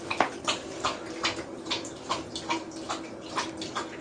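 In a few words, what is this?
dog drinking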